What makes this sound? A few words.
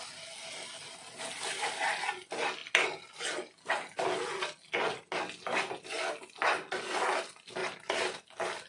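stirring pan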